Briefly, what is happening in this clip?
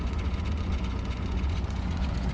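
2006 Bobcat S205 skid steer's diesel engine running steadily, heard from inside the cab.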